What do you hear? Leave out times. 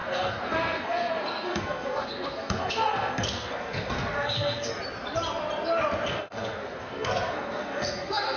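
Live basketball game sound in a gymnasium: a ball bouncing on the court amid a constant hubbub of crowd voices and shouts, echoing in the large hall.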